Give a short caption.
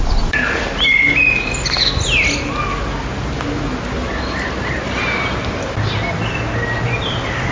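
Outdoor garden ambience: a low steady background noise with small songbirds chirping and tweeting.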